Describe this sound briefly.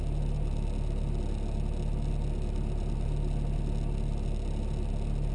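Ford Escort Mk1's Zetec four-cylinder engine running, heard on board from inside the car, loud and fairly steady with no clear rise or fall in pitch.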